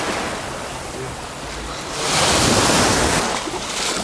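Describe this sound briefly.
Small shore waves breaking and washing over the sand around the canoe's hulls.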